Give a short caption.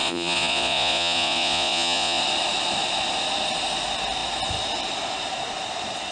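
Steam hissing steadily from a small 15-inch-gauge steam locomotive, slowly fading away.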